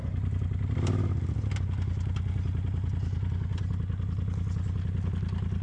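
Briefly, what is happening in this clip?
Side-by-side UTV engine revving with a wandering pitch.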